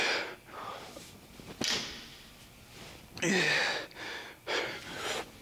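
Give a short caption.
A man breathing hard and grunting with effort through a weightlifting set, each strained exhale dropping in pitch. A few sharp knocks of the equipment come in between.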